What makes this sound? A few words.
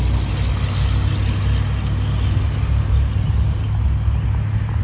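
train horn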